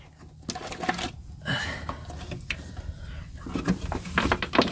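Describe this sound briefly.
Hands working a golf cart controller's wire harness and plastic plug connectors: scattered sharp clicks and rattles.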